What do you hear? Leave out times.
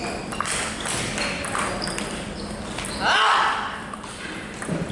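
Table tennis rallies: sharp clicks of the ball on the paddles and its bounces on the table, echoing in a large gym hall, with voices in the background.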